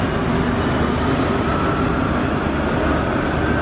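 Boeing 737-200 jet engine (Pratt & Whitney JT8D) spooling up during start-up: a loud, steady rushing roar with a faint whine that slowly rises in pitch.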